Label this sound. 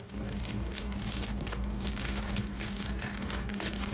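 plastic bag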